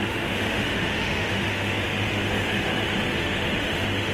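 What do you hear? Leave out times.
Seydelmann K604 bowl cutter running empty with a steady mechanical whir.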